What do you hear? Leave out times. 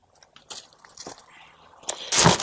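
Fingers handling the camera and rubbing over its microphone. There are a few faint ticks.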